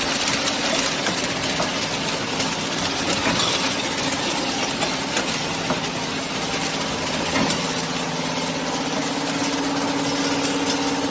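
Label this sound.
packing machine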